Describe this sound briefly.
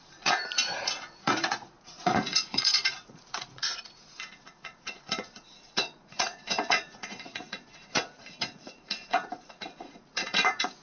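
Irregular small knocks and metallic clinks as screws are handled and fitted by hand into the underside of a KitchenAid stand mixer's cast metal housing, fastening the upright to its base.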